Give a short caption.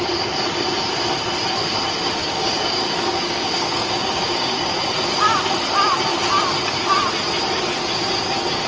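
Steady chorus of crickets and other insects, several trilling tones held together with a fast even pulsing on top.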